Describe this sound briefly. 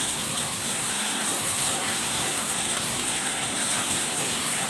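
Heavy rain pouring onto wet pavement: a steady, even hiss of rainfall.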